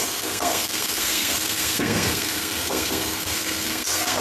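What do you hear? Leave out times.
Chopped onions, green chillies and crushed ginger-garlic sizzling in oil in an aluminium kadai, with a metal spatula scraping and knocking against the pan as they are stirred.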